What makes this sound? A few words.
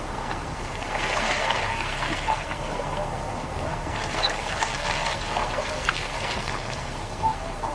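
water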